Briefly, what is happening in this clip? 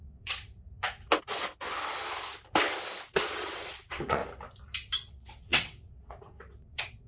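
Plastic bodywork of a dirt bike being unbolted and pulled off.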